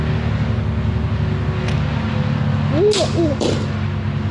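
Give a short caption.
A 50-pound Eva Shockey Signature series compound bow is shot from full draw, giving a sharp snap of the string, with a few other short clicks around it. A steady low drone runs underneath throughout.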